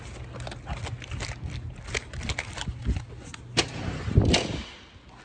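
Irregular knocks, clicks and rubbing from a phone's microphone being jostled against clothing as it is carried while walking, with a louder thump about four and a half seconds in.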